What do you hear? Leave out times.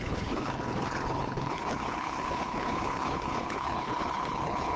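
Motorcycle engine running while being ridden, with a steady rush of wind and road noise; the rider says the bike is misfiring and doesn't know why.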